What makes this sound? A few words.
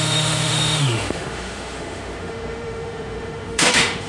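toilet seat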